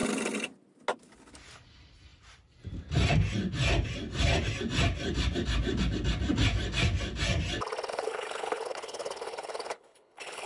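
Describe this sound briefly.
Flat hand file rasping back and forth over wooden knife-handle scales held in a vise, in quick repeated strokes, shaping the handle. The filing stops and starts again several times.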